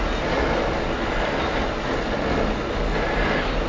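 Bike drivetrain spinning on a Wahoo KICKR 2018 direct-drive smart trainer at about 20 mph: a steady, quiet whir of chain, cassette and trainer flywheel, with no knocks or clicks, picked up by a lavalier microphone.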